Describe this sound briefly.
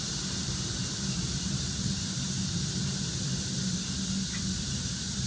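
Steady low hum with a constant hiss over it, unchanging throughout and with no distinct knocks or other events.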